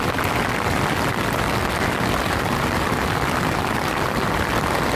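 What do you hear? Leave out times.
Steady rain falling on wet paving and the canal.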